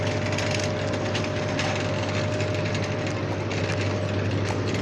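A steady low mechanical hum under irregular clicking and rattling; a steady higher tone in it stops about four and a half seconds in.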